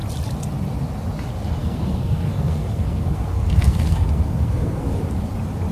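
A hooked fish splashing and thrashing at the surface beside a landing net as it is played in. The strongest splashes come about four seconds in, over a steady low rumble.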